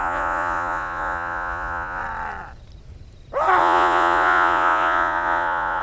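A man's voice acting out the scream of the swamp buck, a legendary man-eating deer: two long drawn-out screams. The first wavers and slowly falls before breaking off about two and a half seconds in; after a short pause the second starts with a sharp rise and then sinks slowly in pitch.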